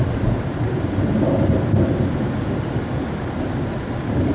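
Thunder from a supercell thunderstorm rumbling low and continuously, with one short, sharper peak about two seconds in.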